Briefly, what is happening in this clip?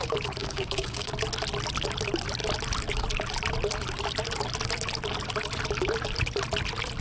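Water from a small home-built rock waterfall fountain pouring and splashing down over the stones in a steady trickle, with a steady hum underneath.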